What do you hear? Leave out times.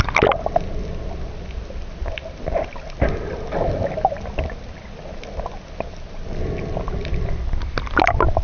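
Muffled underwater sound heard through a waterproof camera as a diver swims with fins: a steady dull wash of moving water, broken by irregular sharp clicks and knocks.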